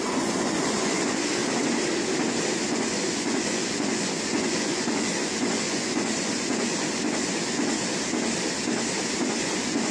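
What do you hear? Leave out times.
KTX high-speed train passing through a station at speed without stopping.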